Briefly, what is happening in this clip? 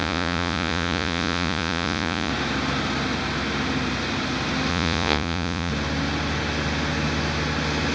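Diesel engines of a Volvo EC210 excavator and a Komatsu D30 crawler dozer running steadily under working load while moving dirt.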